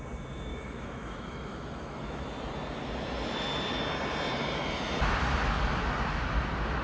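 Jet airliner coming in low overhead, its engine noise growing steadily louder and swelling sharply about five seconds in, with a faint high whine on top.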